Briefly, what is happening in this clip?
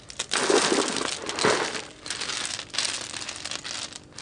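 Crinkling, rustling handling noise in several separate bursts.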